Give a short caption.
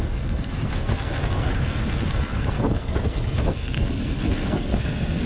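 Wind buffeting the microphone on a fast mountain-bike descent, with a steady scatter of short clicks and knocks from the bike and its tyres on the rough trail.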